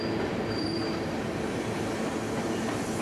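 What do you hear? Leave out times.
Freight cars rolling past: coal train hopper cars and a double-stack container train, with the steady rumble of steel wheels on rail.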